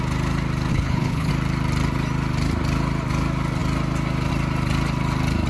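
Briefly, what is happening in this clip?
Petrol walk-behind rotary tiller running steadily under load, its tines churning through greenhouse soil.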